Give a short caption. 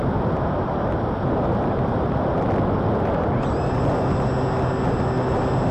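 Wind rushing over an onboard camera's microphone on a flying wing.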